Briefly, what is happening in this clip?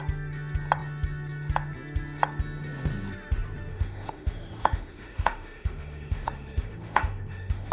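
Chef's knife chopping garlic cloves on a wooden cutting board.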